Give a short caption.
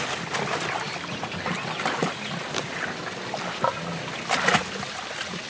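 A lioness wrestling a wildebeest down at the water's edge: splashing, thuds and scuffling.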